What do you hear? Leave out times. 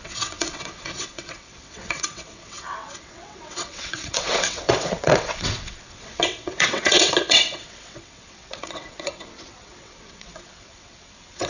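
Small clicks, taps and scrapes as a panel-mount fuse holder and its wire are worked into a hole in a transformer's sheet-metal case.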